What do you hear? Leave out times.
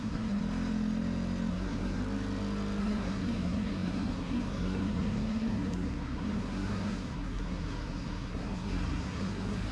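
CFMoto CForce 450L ATV's single-cylinder engine running under way at a steady speed.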